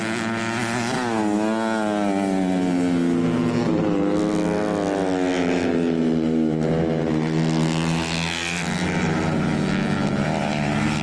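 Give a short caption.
Several single-cylinder four-stroke 130 cc underbone racing motorcycles at full race pace, their engine notes repeatedly rising through the revs and dropping with gear shifts and braking, overlapping one another.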